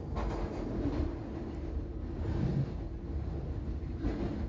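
SEPTA Adtranz M4 rapid-transit train running on elevated track, heard from inside the car: a steady low rumble of wheels and running gear, with louder rail clatters about half a second in and again near the end.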